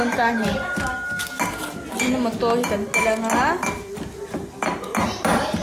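A lid being taken off a jar of salt, then a plastic measuring spoon clicking and scraping against the jar as salt is scooped out, with several sharp clinks and knocks.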